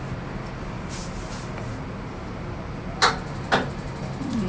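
Packing tape being pulled off the roll onto a cardboard box: two short, loud rasps a little over three seconds in, the first the longer and crackling, over a low steady room hum.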